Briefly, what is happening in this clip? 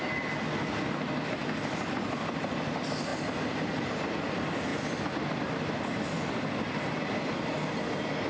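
Double-stack intermodal freight train's well cars rolling past in a steady, dense rumble and rattle, with a faint high wheel squeal held underneath.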